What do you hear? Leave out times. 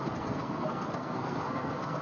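Miniature steam locomotive, a model of a Southern Railway Merchant Navy-class 4-6-2, running with its train: a steady rumble and clatter of the carriage wheels on the track.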